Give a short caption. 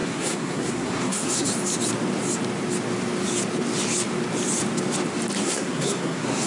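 Fingertips rubbing and patting face-mask cream onto the skin close to the microphone.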